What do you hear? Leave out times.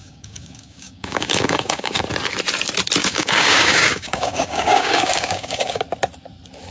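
Clear plastic bags crinkling and rustling as they are handled and opened, with dry seed-and-grain mix scooped and poured into a bag, in irregular bursts broken by a few short pauses.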